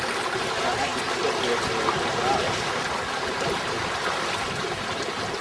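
Lake water sloshing and lapping against the side of a canoe under sail on choppy water, a steady splashing.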